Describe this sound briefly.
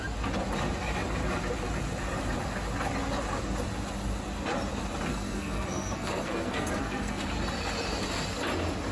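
Diesel engines of a Caterpillar and a Komatsu hydraulic excavator running steadily under load as they dig rock, with scattered knocks and scrapes of the buckets on stone.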